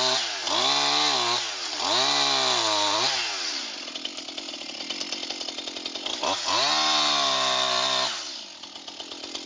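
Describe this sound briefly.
A few faint knocks.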